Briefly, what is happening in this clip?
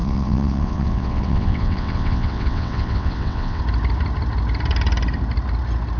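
Diesel engine of a Hyundai Robex 1300W wheeled excavator running with a steady low rumble as the machine drives; after a brief cut to silence, heavy diesel engines run on while the excavator loads soil beside an idling tractor.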